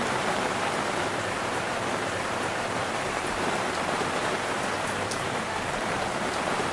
Unnamed Road, Tinos, Greece - Rain
Listening to the rain fall on the village of Volax. Recorded with Zoom by the soundscape team of E.K.P.A. university for KINONO Tinos Art Gathering.
26 July 2018, 13:00